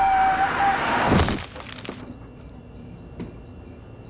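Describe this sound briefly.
Film soundtrack.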